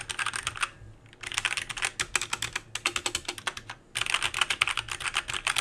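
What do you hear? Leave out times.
Typing on a Dierya 60% mechanical keyboard with Outemu Red linear switches, heard close up. The keys clack with no click.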